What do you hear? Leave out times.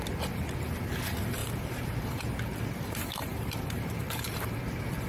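Blade of a long-handled digging tool scraping and chopping into trench soil, heard as a few faint, scattered crunches.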